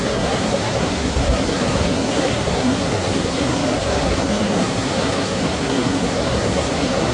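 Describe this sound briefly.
Steady rushing of river water.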